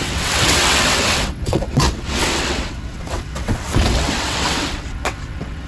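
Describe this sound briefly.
Heavy cardboard boxes, each holding an 18-inch subwoofer, slid and set down on a plastic folding table.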